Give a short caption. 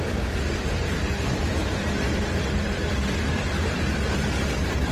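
CN freight train passing.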